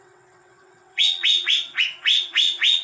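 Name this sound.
leafbird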